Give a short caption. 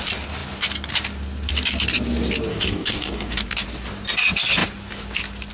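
Utility knife scraping and cutting along the edges of hard plastic tile-levelling wedges in short, irregular scratchy strokes, with small clicks as the plastic pieces are handled and set down on a plywood board.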